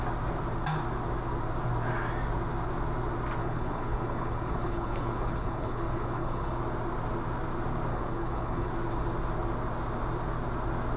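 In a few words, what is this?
light fixture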